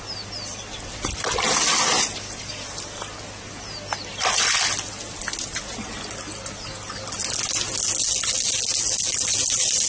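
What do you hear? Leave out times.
Water splashing and pouring as an African elephant drinks from a swimming pool with its trunk: two short splashy bursts.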